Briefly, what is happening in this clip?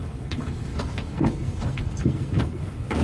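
Whiteboard eraser wiping across a whiteboard: faint rubbing with scattered light taps and clicks.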